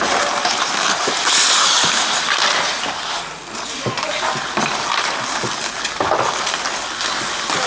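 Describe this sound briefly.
Outdoor ice hockey in play: skate blades scraping and hissing on the ice, with many sharp clacks and knocks of sticks and puck, and players' voices calling out.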